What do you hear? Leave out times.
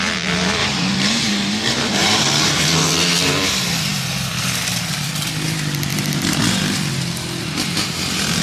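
Motocross dirt bike engine revving up and down over and over as it rides the track.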